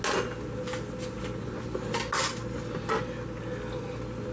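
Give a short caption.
A utensil stirring liquid in a glass mixing bowl.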